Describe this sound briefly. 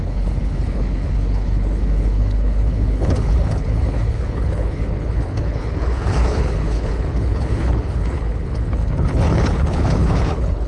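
Steady low rumble of road and engine noise from a vehicle driving along a highway, with a few louder swells as other traffic goes by.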